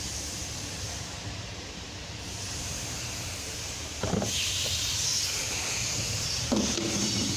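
Engine oil being poured from a plastic jug into a plastic funnel on the engine's filler. About halfway through there is a knock followed by a steady hiss, and another knock near the end as the jug is handled.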